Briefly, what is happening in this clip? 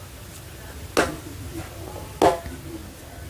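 Slow sarcastic hand clapping.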